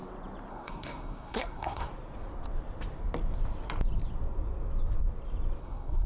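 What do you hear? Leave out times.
A few sharp clicks and knocks from a plastic sour cream tub being opened and a metal spoon handled at a ceramic bowl.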